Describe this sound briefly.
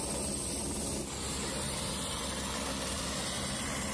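Light helicopter lifting off and flying low overhead, its rotor and turbine engine running loud. The pitch sweeps up and down as it passes.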